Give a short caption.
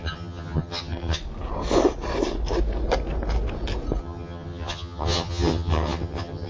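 Close-miked chewing of rice and soft braised pork belly with preserved mustard greens: irregular wet mouth clicks and smacks throughout.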